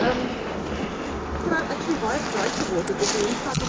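Rustling and footfalls of someone walking through dense, overgrown shrubs on a mountain trail, with two sharp clicks about a quarter second apart near the end.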